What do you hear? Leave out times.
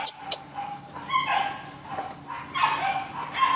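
Baby macaque whimpering.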